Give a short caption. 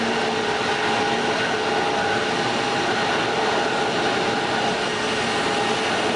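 Jet engines of an Airbus A319 airliner landing, heard from the airport perimeter: a steady rushing noise with a few held whining tones.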